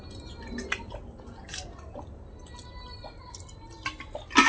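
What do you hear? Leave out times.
Close-up eating sounds of people eating a soupy mackerel curry: scattered wet chews, lip smacks and slurps.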